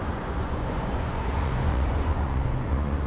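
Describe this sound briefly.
Road traffic: cars passing close by on a city street, swelling and fading as each goes past.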